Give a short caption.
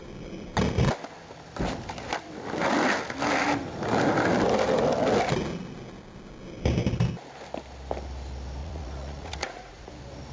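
Skateboard wheels rolling on coarse asphalt.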